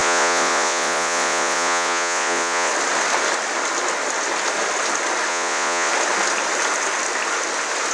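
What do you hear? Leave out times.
Steady rain of a thunderstorm: a dense, even hiss with many individual drops ticking on hard surfaces, no thunder.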